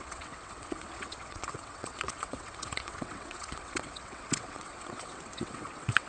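Rain falling on a forest trail: a faint steady hiss with scattered close raindrops ticking. Near the end a few sharper taps as trekking-pole tips and footsteps reach the rocks beside the microphone.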